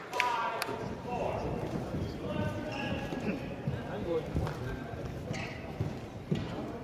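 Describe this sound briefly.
Sports-hall sounds between badminton rallies.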